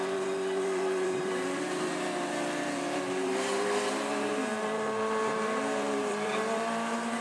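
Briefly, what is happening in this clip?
Sport motorcycles doing a burnout, engines held at high revs while the rear tyres spin on the pavement. The engine pitch stays fairly steady, with small dips and rises as the throttles shift.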